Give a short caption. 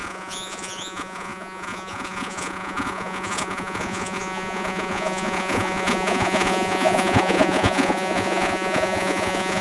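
3000 class railcar approaching along the track and running past the platform.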